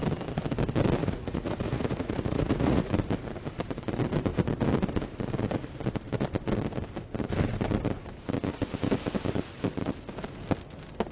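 Fireworks crackling: a dense, rapid run of sharp cracks and pops that thins out over the last few seconds to a few separate cracks.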